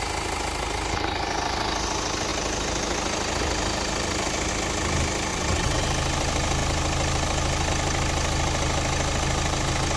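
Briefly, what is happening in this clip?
Hyundai Tucson ix35's CRDi 16V common-rail diesel engine idling steadily, heard up close in the open engine bay.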